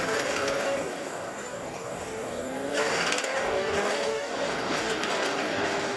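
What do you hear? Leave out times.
Ship's mooring winch running.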